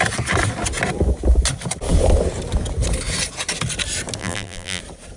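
Plastic door trim panel and window-switch bezel being handled by hand, scraping and rubbing with scattered irregular clicks as it is worked loose from the door.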